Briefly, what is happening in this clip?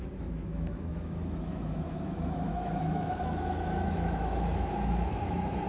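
A pack of racing karts' engines accelerating together at a rolling start: a dense engine drone over a low rumble, its pitch slowly rising as the karts pick up speed.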